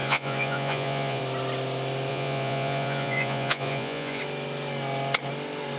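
Caterpillar excavator's diesel engine running steadily under load as the tracks are driven, with three brief sharp clicks.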